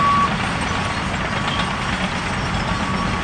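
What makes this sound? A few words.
backup alarm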